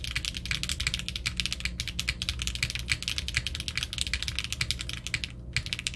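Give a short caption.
Fast, continuous typing on a Unikorn R2.2 custom mechanical keyboard with stock HMX Emo switches, a polypropylene plate and GMK keycaps: a dense stream of rapid key clacks, which the builder calls rounded in tone.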